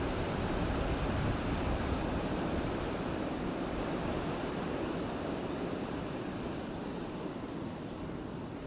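Steady rush of mountain-creek rapids and a small waterfall, slowly fading out near the end.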